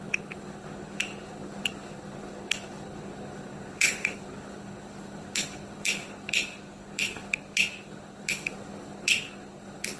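Plastic rocker of a wall light switch clicking back and forth by hand. It starts with a few soft clicks, then gives sharper snaps about two a second from about three and a half seconds in. The freshly reassembled switch is being rocked to test that it locks into its on and off positions.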